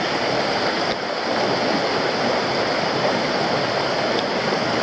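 Rocky mountain brook running: a steady rush of water over stones.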